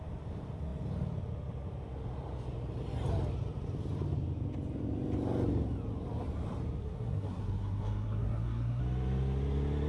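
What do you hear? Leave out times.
2018 Yamaha FJR1300's inline-four engine running under way, with wind noise.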